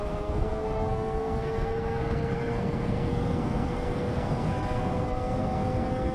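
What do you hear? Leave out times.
Suzuki GSX-R 600's inline-four engine heard from the rider's seat.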